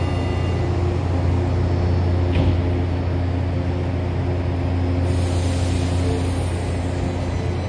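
São Paulo Metro train standing at the platform with its doors open, its equipment giving a steady low hum. A high hiss starts about four and a half seconds in and fades over a couple of seconds.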